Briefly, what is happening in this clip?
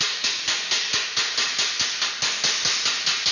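Chipping hammer striking the slag off a fresh arc-weld bead on steel plate.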